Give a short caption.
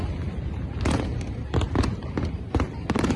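Fireworks display.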